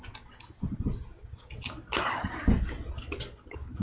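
Topps Chrome baseball cards being flipped and slid through the hands: scattered light clicks and rustles of slick card stock, with a couple of low thumps, the strongest a little past halfway.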